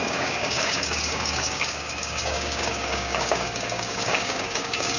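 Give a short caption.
Hoshizaki commercial ice machine running.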